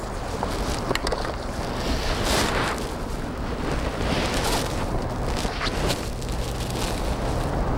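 Wind buffeting the microphone over moving water around a small boat, with a few louder gusts.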